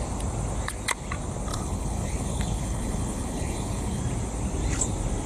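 Steel can of Wonda canned coffee cracked open: two sharp clicks close together about half a second in as the pull-tab is lifted. A steady high insect buzz runs underneath.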